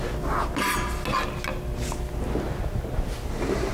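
Kitchenware being moved off a cutting board: a few light knocks and clinks of dishes and utensils in the first two seconds, then quieter handling sounds.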